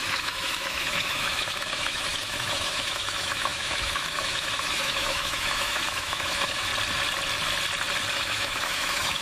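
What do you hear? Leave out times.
Oxtail pieces frying in hot olive oil in a cast-iron potjie pot: a steady, dense sizzle as the meat goes in to brown.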